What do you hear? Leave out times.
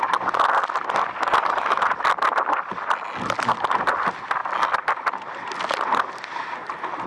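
Water splashing and slapping against the hull of an RS Aero sailing dinghy moving fast through waves, a continuous rush of spray broken by many irregular knocks.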